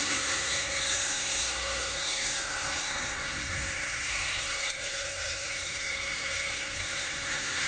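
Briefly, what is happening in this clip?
X-Cell 90 radio-controlled helicopter in flight: the engine and rotors give a steady whine whose pitch wavers up and down as it manoeuvres.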